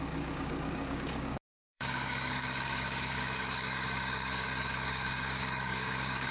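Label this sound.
tractor engine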